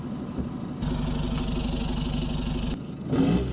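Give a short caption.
Chevrolet Colorado ZR2's 2.8-litre Duramax four-cylinder turbodiesel running through a short vertical hood-stack exhaust topped with a tractor flap. It runs steadily.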